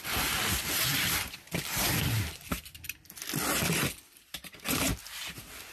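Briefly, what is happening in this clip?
Box cutter slicing through the packing tape on a cardboard box in a series of short strokes, with the cardboard box being shifted and scraped.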